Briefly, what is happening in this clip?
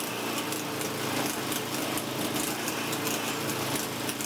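Homemade band sawmill powered by a V-twin motorcycle engine, running steadily under load as the blade cuts lengthwise through a large log.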